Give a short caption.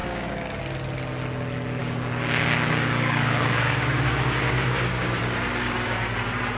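Piston engines of several WWII propeller fighters passing together.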